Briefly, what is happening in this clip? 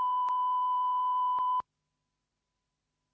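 Steady 1 kHz test tone played back from a recording on a repaired metal Type II cassette. It holds its pitch with no wow.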